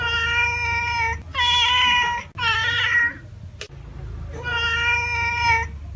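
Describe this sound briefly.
Tabby cat meowing repeatedly.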